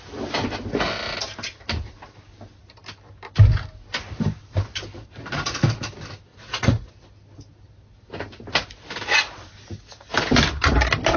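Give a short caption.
Plastic knocks and clicks from a mini manual die-cutting machine being set down and its folding platform flaps opened out.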